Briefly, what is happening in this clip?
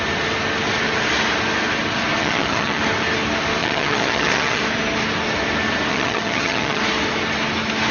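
Automatic horizontal hydraulic baler for shredded waste paper running, with a steady whine from its hydraulic power unit.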